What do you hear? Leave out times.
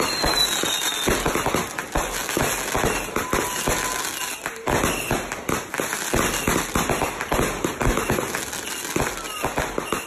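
Aerial fireworks going off in rapid succession: a dense, continuous barrage of bangs and crackles.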